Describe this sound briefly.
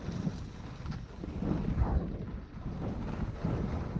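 Wind rushing over a worn camera's microphone during a downhill ski run, with the scrape of edges on packed snow.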